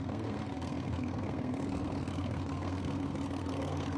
Soundscapes > Other
Wildcards Drag Race 2025
Left: DPA 4055 Kick-Drum Microphone Right: AUDIX D6 Portable audio recorder: Sound Devices MixPre-6 II Wildcards Drag Race, which took place on August 17, 2025, in Estonia, on the grounds of the former military airfield in Klitsi. I carried out several tests with different microphones and various setups. This particular clip was made using one specific configuration.
2025, Drag, Wildcards, Race